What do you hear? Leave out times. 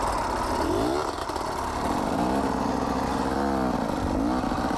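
Dirt bike engines running and revving, the pitch rising and falling again and again as the bikes pull away and ride off.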